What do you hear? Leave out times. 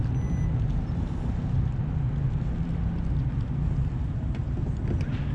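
A steady low engine rumble, like nearby road traffic, with a few faint clicks.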